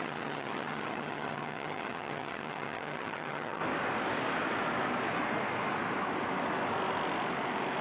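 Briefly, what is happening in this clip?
Steady, loud outdoor background din without distinct events.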